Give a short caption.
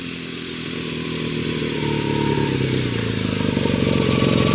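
BMW R nineT boxer-twin motorcycle riding slowly up at low revs, growing steadily louder as it nears.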